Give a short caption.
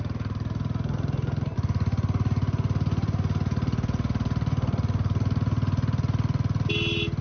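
Royal Enfield Bullet 350's single-cylinder engine running under throttle as the bike is ridden, heard from the rider's seat.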